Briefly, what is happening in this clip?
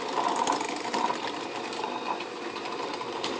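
Electric hand mixer running steadily, its twin wire beaters whipping softened cream cheese in a glass bowl, with a few brief clicks along the way.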